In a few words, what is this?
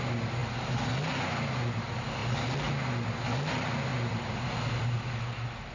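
car engine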